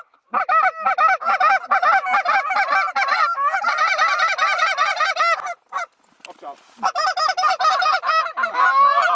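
Goose calls blown fast and loud, imitating Canada geese: a rapid run of honks and clucks, several a second. They break off for about a second just past the middle, then resume.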